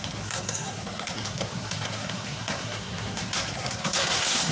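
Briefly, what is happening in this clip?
Mack LE rear-loader garbage truck's engine idling steadily.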